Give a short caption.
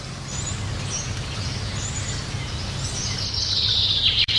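Nature soundscape fading in: many birds chirping and calling.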